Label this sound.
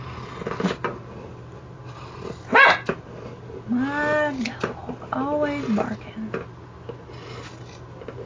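scissors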